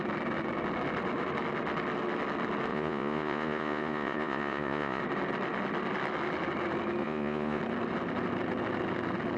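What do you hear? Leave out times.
A vehicle's engine running steadily while driving along a rough dirt track, its pitch rising and falling a little with the throttle.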